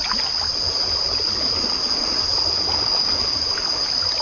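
Stream water running and trickling with a few light splashes, under a steady high-pitched drone of insects.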